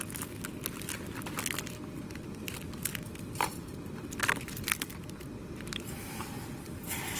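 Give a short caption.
Dry instant ramen noodles being crushed and crumbled by hand into a stainless steel camping pot, a run of sharp crackles and crunches.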